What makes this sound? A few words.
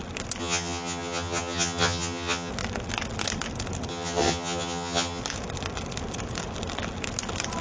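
fire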